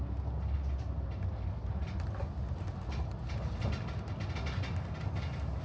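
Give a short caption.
Inside a city bus under way: a steady low engine and road rumble, with frequent small rattles and knocks from the bus body and fittings.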